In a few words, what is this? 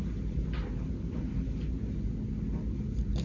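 room tone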